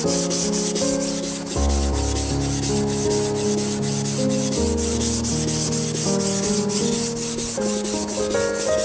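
A flat coarse whetstone rubbed back and forth on the wet face of a #1000 whetstone, grit on wet stone in quick even strokes about three a second. The rubbing conditions the stone's surface to check its roughness rather than to flatten it.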